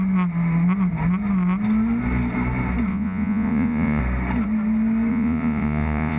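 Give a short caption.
Renault Clio R3 rally car's four-cylinder engine heard from inside the cockpit, running at steady high revs.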